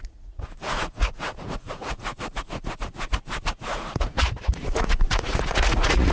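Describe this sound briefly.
Fingertips and nails tapping and scratching right on the recording device's microphone, in irregular runs of sharp taps.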